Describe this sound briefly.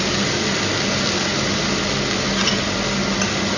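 Steady sizzle of chicken frying in a large aluminium pot over the flame.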